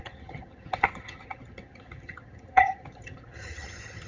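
Tableware clinking against dishes: a few light taps, the loudest about three seconds in with a short ring after it.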